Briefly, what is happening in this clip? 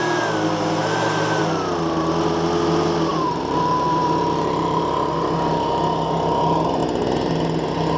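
Petrol leaf blower feeding start air into a pulse jet engine. It runs at full throttle.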